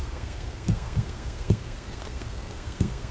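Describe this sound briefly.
Scattered clicks of a computer mouse and keyboard on a desk, about seven at uneven intervals, each a light tick with a dull thump beneath it.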